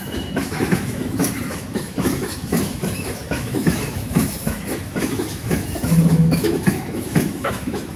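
Train of loaded sulfur tank wagons rolling slowly past, wheels clicking and knocking irregularly over the rail joints, with a brief low tone about two-thirds of the way through.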